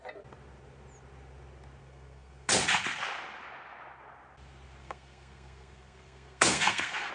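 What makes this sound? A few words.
rifle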